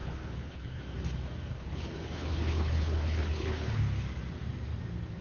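Two quick spritzes from an aluminium finger-pump spray bottle misting into a bowl of water, less than a second apart, over a low rumble that swells in the middle.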